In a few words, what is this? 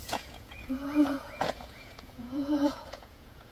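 animal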